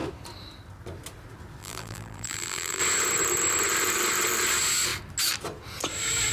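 Snap-on brushless cordless drill running with a small, sharp bit, drilling slowly into the brass plug that caps a carburetor's fuel mixture screw. It runs twice with a steady high whine: first for about two and a half seconds starting a couple of seconds in, then again near the end, with a couple of clicks in between.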